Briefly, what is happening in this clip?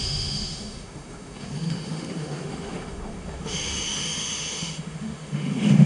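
Scuba diver breathing through a regulator, heard underwater through a camera housing.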